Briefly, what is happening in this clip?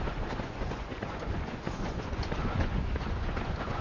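Wind buffeting the microphone of a camera carried by a running runner: a steady low rumble with a hiss above it.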